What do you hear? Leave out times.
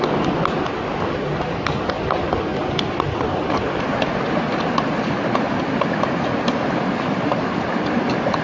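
Wooden pestle pounding chilies and garlic in a coconut-shell bowl.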